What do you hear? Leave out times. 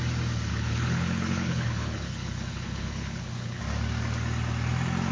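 Land Rover Discovery 1's 300Tdi 2.5-litre four-cylinder turbodiesel working under load as the truck crawls up a rocky step. The revs rise and fall again and again.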